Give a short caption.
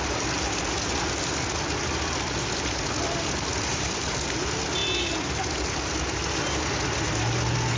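Street traffic in the rain: a steady wash of noise from vehicles and the wet road.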